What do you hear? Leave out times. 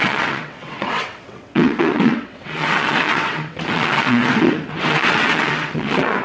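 Upturned plastic mixing bowls slid and scraped around on a wooden tabletop: a run of about six scraping swishes.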